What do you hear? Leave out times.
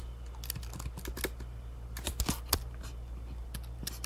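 Typing on a computer keyboard.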